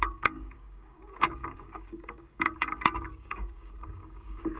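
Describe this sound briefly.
Low rumble of wind on a camera mounted atop a powered parachute's mast, broken by scattered knocks as the mast is jostled while the parachute is packed at its base.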